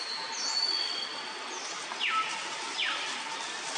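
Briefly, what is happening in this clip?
Birds chirping and calling.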